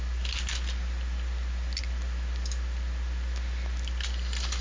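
Scattered computer mouse clicks and key presses: a quick group of three about half a second in, then single clicks every second or so. A steady low electrical hum runs underneath.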